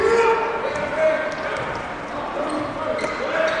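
A basketball being dribbled on a hardwood gym court, with faint shouts and calls from players and the crowd.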